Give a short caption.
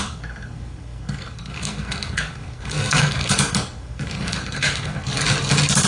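Plywood gears and levers of a laser-cut wooden mechanical model clicking and rattling as the mechanism is worked back and forth by hand, in about four bursts of rapid clicks. The mechanism is being tested while it is still a little stiff.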